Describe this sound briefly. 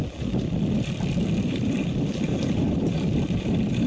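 A fishing boat's engine running steadily, a continuous low rumble.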